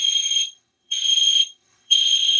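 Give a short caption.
EST Genesis fire alarm horn sounding the temporal-3 evacuation code.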